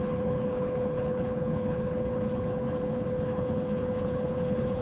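Genius hot-air fryer running: a steady fan drone with a constant whining tone.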